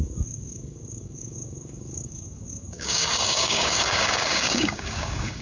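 Water pouring from above into a plastic basin heaped with grasshoppers, splashing onto them, starting suddenly about two and a half seconds in and easing off near the end. Before it there is only a low rumble with a few low thumps at the start.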